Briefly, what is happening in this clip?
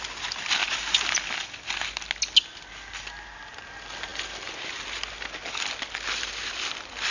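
Irregular rustling and crackling in dry leaf litter, in several bouts with scattered sharp clicks.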